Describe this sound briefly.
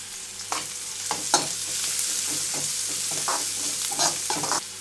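Onions, green chillies and curry leaves sizzling in oil in a metal kadai.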